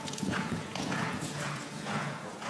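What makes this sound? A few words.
horse hooves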